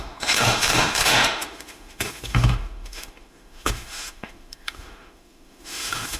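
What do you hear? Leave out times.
Parts being handled on a workbench: scattered clicks and knocks.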